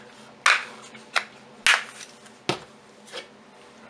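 About six sharp clicks and taps, irregularly spaced, from handling a cayenne pepper spice container, its lid and bottle knocking as it is opened and shaken.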